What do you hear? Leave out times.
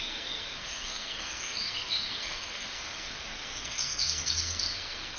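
Several small birds chirping and twittering in short, overlapping calls, over a faint background hiss.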